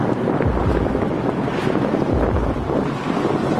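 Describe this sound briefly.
Wind buffeting the microphone in uneven low gusts over a steady rush of wind and surf.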